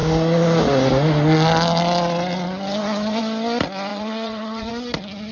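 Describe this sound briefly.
Ford Fiesta WRC rally car's turbocharged four-cylinder engine at full throttle through snowy bends. The pitch climbs and drops sharply with each gear change, with several sharp cracks.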